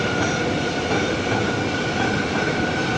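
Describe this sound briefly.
Freight train of empty double-deck car-transport wagons rolling past at slow speed.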